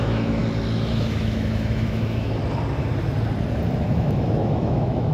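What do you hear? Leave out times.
Engine drone of a passing vehicle.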